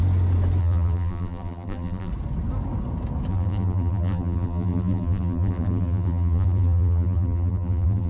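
Steady low drone of a car's engine and road noise heard from inside the cabin while driving, with a few light clicks in the first half.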